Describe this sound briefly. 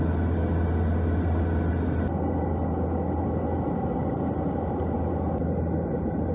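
Steady, loud drone of a turboprop airliner's engines and propellers heard from inside the cabin in flight, with a low hum.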